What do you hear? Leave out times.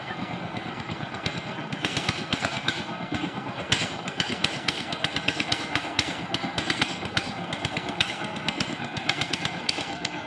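Single-cylinder diesel engine of a two-wheel walking tractor running steadily under load, a rapid, even chugging of firing strokes, as its cage wheels churn through flooded paddy mud.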